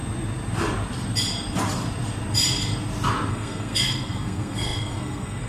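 Steady low workshop rumble with a few light metallic clinks, about four, from the steel blades and tongs held together in the quench-oil bucket.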